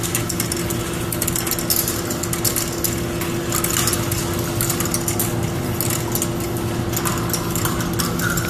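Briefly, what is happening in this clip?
A giant K'NEX ball machine running.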